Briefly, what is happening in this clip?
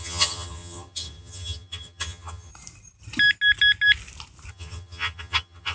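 Gloved hand scraping and crumbling loose soil in a dug hole.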